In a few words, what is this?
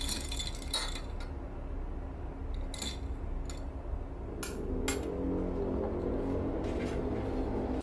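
pouring liquid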